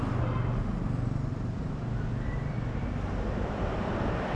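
Road traffic: motor vehicle engines running along the street, a steady low hum under a wash of road noise.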